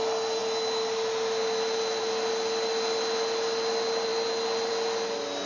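Bissell PowerForce Helix upright vacuum cleaner running steadily with a high whine, just switched on for a test run after reassembly. Its tone shifts slightly near the end.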